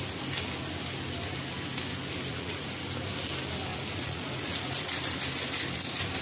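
Onion-tomato masala frying in oil in a steel kadhai, a steady sizzling hiss. From about five seconds in, quick crackles and pops.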